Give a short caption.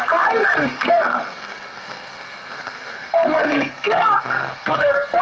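A man preaching, heard as a radio broadcast.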